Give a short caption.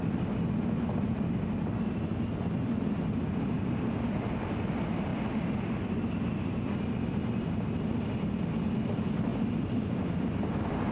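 Steady low rumble of an N700-series Shinkansen at speed, heard inside the passenger cabin as the train runs through a tunnel.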